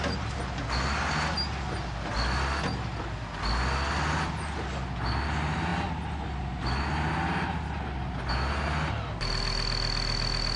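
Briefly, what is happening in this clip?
Deutz DX 90 tractor's air-cooled diesel engine working hard under load while pulling on a tree stump.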